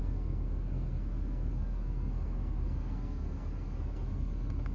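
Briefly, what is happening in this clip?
Ford 6.7 L Power Stroke V8 diesel idling steadily, a low, even rumble heard from inside the cab.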